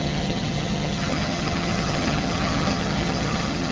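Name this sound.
bus engine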